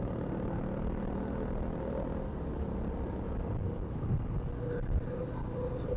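Yamaha motorcycle riding at steady road speed: the engine runs under a heavy, steady wind rumble on the handlebar-mounted microphone, with traffic noise around it.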